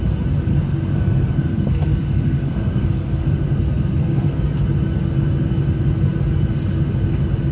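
Airliner cabin noise while taxiing: the jet engines at idle give a steady low rumble with a constant hum, heard through the fuselage.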